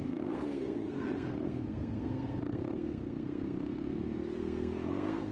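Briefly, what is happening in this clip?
Husqvarna SMR 630 supermoto's single-cylinder four-stroke engine, heard from on board, rising and falling in pitch as it pulls through the gears at low speed.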